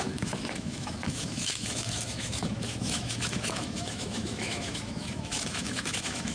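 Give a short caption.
Scraping the charred hair off a fire-singed goat head with a stick and a knife: a run of irregular short scratches and sharp clicks.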